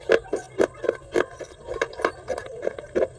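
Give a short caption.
Fired clay pot shards being bitten and chewed.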